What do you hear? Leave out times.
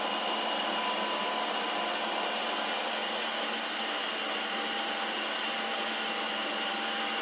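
Ninja Creami ice cream maker's motor running a processing cycle, a loud, steady machine whir with a constant whine.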